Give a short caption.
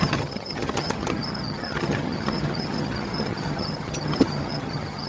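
Insects buzzing steadily with a repeated high chirp, over scattered light clicks and knocks.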